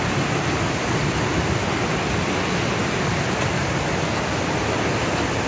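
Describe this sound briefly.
Steady rushing of a mountain brook and waterfall, an even hiss that holds level without breaks.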